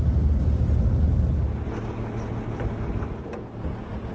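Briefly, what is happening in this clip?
1999 Peterbilt cabover truck driving at road speed: a loud, steady low engine drone mixed with road and wind rush.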